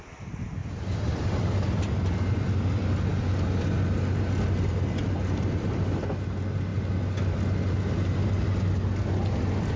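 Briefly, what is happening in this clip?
Camper van driving on a gravel road, heard from inside the cab.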